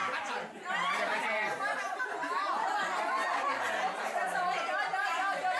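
Several people chattering and talking over one another.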